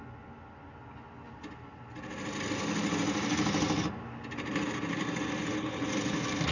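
Wood lathe running while a turning tool cuts the tenon off the base of a spalted birch bowl: a steady hum, then a loud rasping cut in two stretches starting about two seconds in. Near the end the cut stops suddenly with a knock as the bowl is knocked askew on its reverse mount.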